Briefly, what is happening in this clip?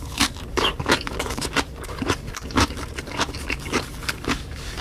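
Close-miked eating sounds.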